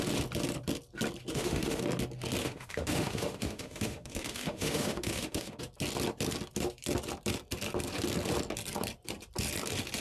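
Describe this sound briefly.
Plastic toy guns clattering into a cardboard box one after another, a dense, uneven run of knocks and rattles of plastic on plastic and cardboard.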